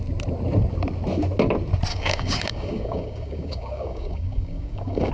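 Wind rumbling on the microphone aboard a small boat at sea, with a quick run of sharp knocks and clicks about one and a half seconds in from gear being handled.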